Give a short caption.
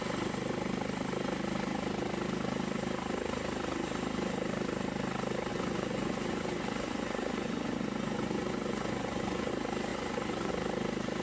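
An Airbus H145 rescue helicopter's turbines and rotor running at flight speed on the ground, with a steady hum.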